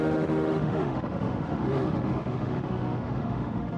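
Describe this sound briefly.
Suzuki Raider R150 motorcycle engine pulling under way.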